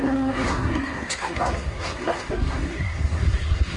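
A cow mooing once, a drawn-out call of about a second that holds and then slides down in pitch.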